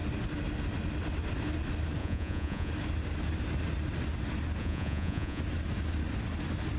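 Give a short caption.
Freight train cars (covered hoppers, boxcars and tank cars) rolling past on the rails: a steady, unbroken rumble of steel wheels on track.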